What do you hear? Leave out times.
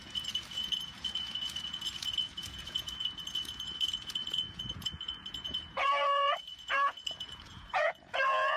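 Beagles baying while running a rabbit, in separate groups of short calls.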